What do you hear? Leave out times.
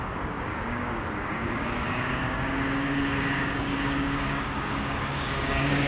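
City street traffic.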